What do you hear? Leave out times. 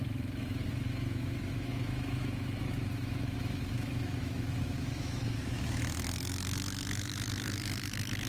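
Quad bike (ATV) engine running steadily under way on sand.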